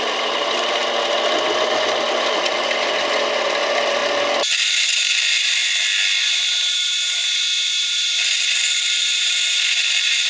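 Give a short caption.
Central Machinery 7x10 mini lathe running with the chuck spinning a steel bar, its motor whine rising slowly in pitch.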